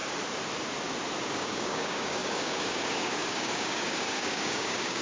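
Dudhsagar Falls in monsoon flood: the steady rush of a large volume of falling water, a dense, even noise that grows a little louder about two seconds in.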